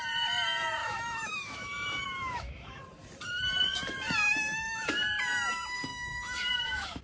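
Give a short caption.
A large group of kittens meowing all at once, many high calls overlapping and rising and falling in pitch.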